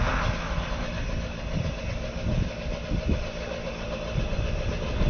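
Wind buffeting the camera microphone over a steady low rumble. Near the end, a few sharp scrapes and knocks of a shovel mixing concrete in a wheelbarrow.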